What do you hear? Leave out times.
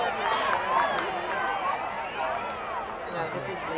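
Many overlapping voices calling and shouting at once, from girls' lacrosse players on the field and people on the sidelines.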